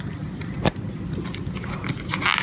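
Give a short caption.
Clear plastic shrink-wrap being torn and peeled off a cardboard retail box, in irregular bursts of crinkling and tearing with scattered sharp clicks.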